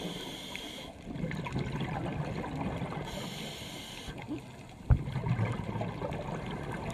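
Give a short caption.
A scuba diver breathing through a regulator underwater.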